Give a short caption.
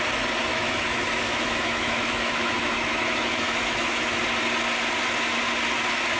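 Steady jet engine noise from airliners taxiing on the airfield: a continuous even hiss with a low steady hum under it.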